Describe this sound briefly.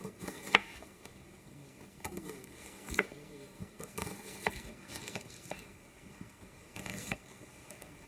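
Kitchen knife cutting tomatoes on a wooden board: irregular slicing cuts and taps of the blade against the board, with a faint steady buzz behind them.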